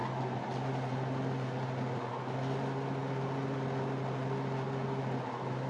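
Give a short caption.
Electric countertop blender running at a steady speed, its motor giving a constant hum while it mixes a thick cornmeal cake batter that has just been thinned with water.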